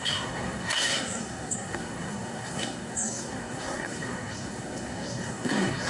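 Outdoor ambience with short, high bird chirps now and then, and two sharp knocks, about half a second in and about five and a half seconds in.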